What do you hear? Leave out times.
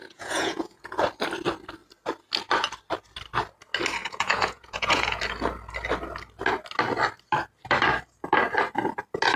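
Close-miked wet chewing and lip-smacking of someone eating soft braised beef bone marrow, as a run of quick clicky mouth noises.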